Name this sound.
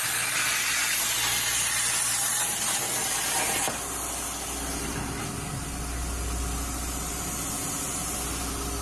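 plasma cutter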